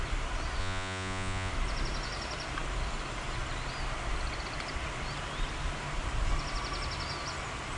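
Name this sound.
outdoor ambience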